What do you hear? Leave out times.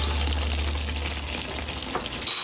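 A pan of chicken, potato and tomato stew bubbling and sizzling on the burner, a steady hiss with a low hum underneath.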